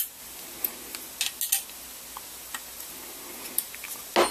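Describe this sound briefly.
Scattered light metallic clicks and taps as an UltiMAK top rail is handled and seated by hand on an AK's handguard.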